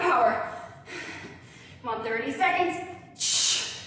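A woman's voice speaking in short bursts, with a short hiss near the end.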